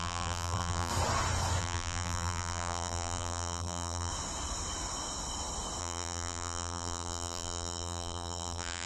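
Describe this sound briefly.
A faint, steady chorus of crickets trilling at several high pitches at once.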